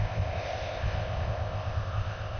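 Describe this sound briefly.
Jet engines of a cargo jet spooling up.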